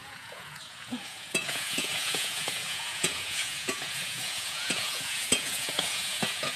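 Potatoes and onion in spice paste sizzling as they fry in an aluminium wok, with a metal spatula clinking and scraping against the pan as they are stirred. The sizzle grows louder about one and a half seconds in. This is the dry-frying (kosha) stage of the masala, nearly done before water is added.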